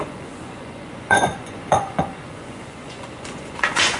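Ceramic Pikachu lid being set onto a small ceramic rice pot, clinking against the rim several times with brief ringing; the loudest clink comes near the end.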